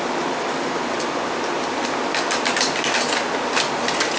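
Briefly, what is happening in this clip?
Plastic double-CD jewel case, its clip already broken, clicking and clattering in the hands over a steady low room hum.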